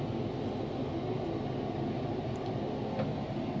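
Steady machinery hum, like a running fan, with several low steady tones and no beeping.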